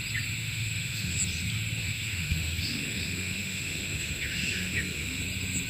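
Rural field ambience: a steady, high insect drone with a few faint, short chirps scattered through it, over a low rumble.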